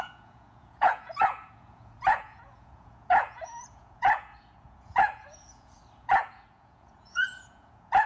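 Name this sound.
dog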